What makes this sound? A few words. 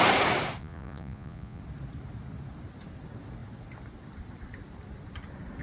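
stream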